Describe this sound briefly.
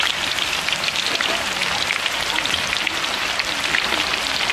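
Banana slices deep-frying in hot oil in a large aluminium wok: a dense, steady crackle of bubbling oil.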